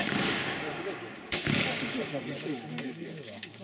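Two shots from a black-powder revolver, about a second and a half apart, each followed by a short echoing decay.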